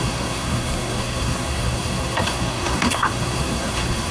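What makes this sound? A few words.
turntable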